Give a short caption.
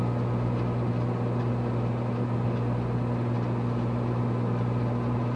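Microwave oven running: a steady low hum with a fainter, higher steady tone above it.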